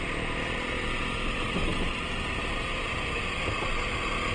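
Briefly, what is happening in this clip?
Dirt bike engine running steadily while riding a rough dirt trail, mixed with wind noise on the camera and a few brief thumps from bumps in the track.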